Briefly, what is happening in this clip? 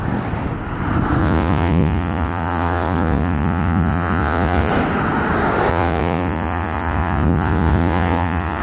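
A convoy of race team cars with bikes on their roof racks passing close one after another, the engine and tyre noise swelling and fading as each goes by.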